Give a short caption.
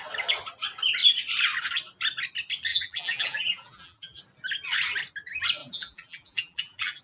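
A mixed aviary of small cage birds chirping and twittering over one another without pause.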